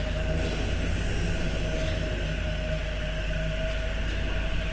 Düsseldorf, parking garage, alarm
Inside an inner city parking garage. The sound of a constant alarm signal and a service wagon passing by.
soundmap d - social ambiences and topographic field recordings
Düsseldorf, Germany